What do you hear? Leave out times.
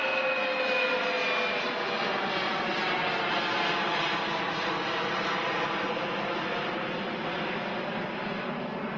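Jet airliner taking off.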